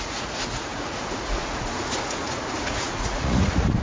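Padded fabric gloves rustling and rubbing as they are pulled onto the hands, against a steady patter of light rain with small drip clicks. The handling grows louder with a few soft bumps near the end.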